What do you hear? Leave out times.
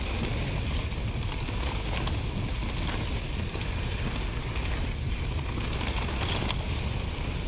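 YT Jeffsy full-suspension mountain bike riding downhill: continuous wind buffeting on the microphone over the rumble of the tyres on the trail, with scattered knocks and rattles from the bike.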